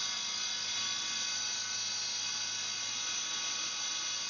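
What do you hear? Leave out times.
Belt-drive reduction unit running on a test stand at a steady speed: an even, high-pitched mechanical whine made of several steady tones.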